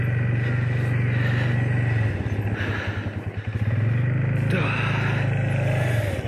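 Four-wheeler (ATV) engine running while it tows a deer carcass over snow. The throttle eases off about two seconds in, then opens again a second and a half later.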